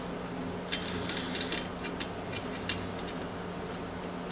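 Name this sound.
tack clamp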